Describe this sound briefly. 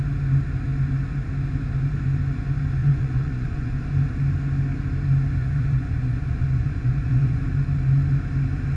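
The engine and propeller of an Evektor light-sport aircraft drone steadily in flight, heard from inside the cockpit.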